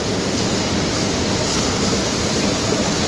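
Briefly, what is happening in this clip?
Steady, even rushing background noise of a shopping mall's interior.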